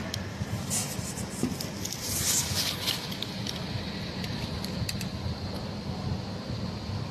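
A burning house crackling and popping, with sharp pops scattered through the first five seconds, one louder pop about one and a half seconds in. Under it runs a steady low rumble of idling emergency-vehicle engines.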